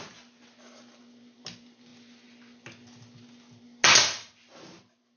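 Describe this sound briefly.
Pneumatic stapler firing staples into a wooden jig box.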